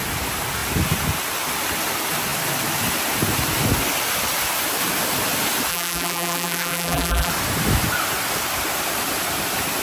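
Steady rush of water falling from a lazy-river waterfall, with a few low thumps.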